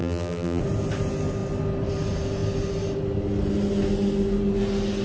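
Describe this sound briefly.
KONE MonoSpace gearless traction lift running: a steady motor hum while the car travels.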